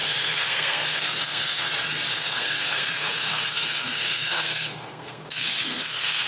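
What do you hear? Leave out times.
Compressed-air blow gun with a long thin nozzle hissing steadily as it blows air across wet epoxy on a saw blade.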